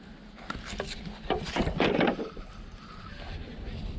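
Several separate hard knocks and clacks of a perforated plastic deck panel being handled and set onto a hopper ramp's frame, loudest about halfway through.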